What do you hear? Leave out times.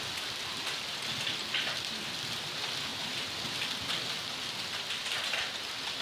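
Heavy hailstorm: a steady downpour with frequent sharp ticks and taps of hailstones striking throughout.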